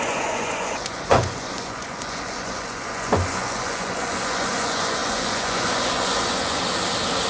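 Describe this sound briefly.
Wooden matchsticks burning in a chain reaction: a steady rush of flame with four sharp pops spread through it.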